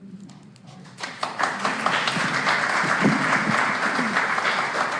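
Audience applauding: after a quiet first second the clapping starts and quickly builds to steady applause.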